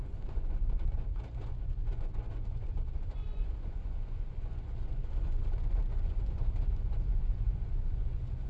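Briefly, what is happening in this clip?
Cabin noise of a car driving on a wet road in rain.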